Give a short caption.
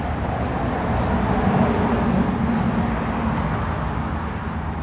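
Outdoor traffic noise.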